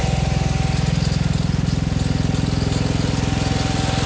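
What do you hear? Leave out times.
An engine running steadily at one constant speed throughout, with a faint steady whine on top.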